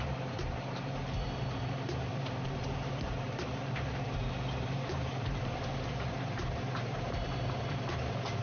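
Heavy diesel engine running steadily under load, heard from inside a vehicle cab working beside a harvesting combine. Irregular light clicks come about once a second.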